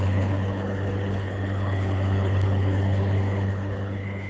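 Lawnmower motor running at a steady pitch, a continuous low hum with a faint high whine over it.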